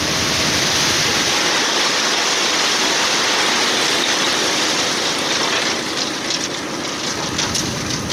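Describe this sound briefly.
Dump truck engine idling, with two long rushes of rock sliding and pouring out of the tipped-up bed.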